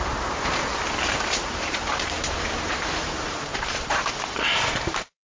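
Steady outdoor hiss with rustling and scattered sharp clicks, like a hand-held camera and the leaves in hand being handled. It cuts off abruptly to dead silence about five seconds in.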